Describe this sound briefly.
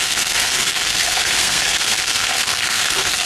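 Pieces of parboiled pork intestine sizzling steadily in hot oil with fried garlic in a pot, with fine crackling throughout, as they are seared to firm them up. They are being turned in the pot.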